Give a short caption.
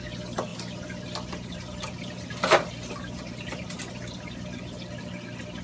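Water trickling over a steady low hum.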